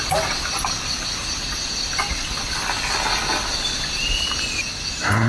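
Rainforest insects keep up a steady high drone. Two light knocks come in the first second, and a brief faint whistle a little after four seconds.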